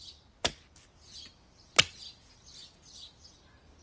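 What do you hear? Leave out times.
Sharp knocks of wood being struck while sticks are worked with a knife.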